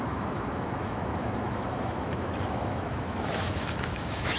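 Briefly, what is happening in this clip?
Steady outdoor hiss with a couple of brief scratches.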